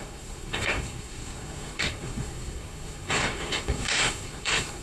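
Small metal screws and parts being picked up and set down by hand on a wooden tabletop: a handful of light, scattered clicks and taps.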